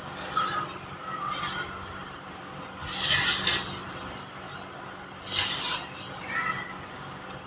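Dry, crumbly yellow soil lumps crushed by hand, with the grit pouring and trickling through the fingers in several short crunchy, gritty bursts.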